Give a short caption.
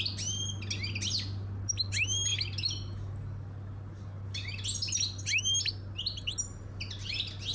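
European goldfinches twittering.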